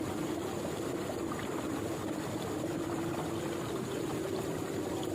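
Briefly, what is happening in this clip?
Water pouring and trickling from a plastic dipper into a plastic backpack sprayer tank.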